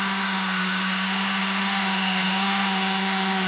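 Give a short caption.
Two-stroke chainsaw running at full throttle while cutting into the base of a large tree trunk.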